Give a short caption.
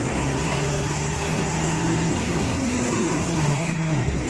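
Two diesel tractor engines, one a Swaraj, running hard under full load as the tractors pull against each other in a tug-of-war. The engine note is loud and steady.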